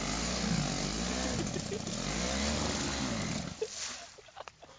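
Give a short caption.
Toro single-stage snow blower's small engine running in a muddy puddle.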